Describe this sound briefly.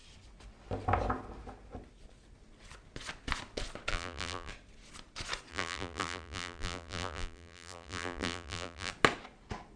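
A deck of tarot cards being shuffled by hand.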